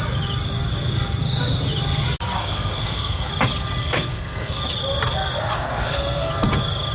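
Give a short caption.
Steady shrill chorus of insects, a high pulsing whirr, with a few light clicks.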